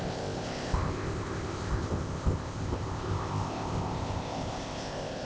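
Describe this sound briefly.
Single-engine propeller airplane running at steady power.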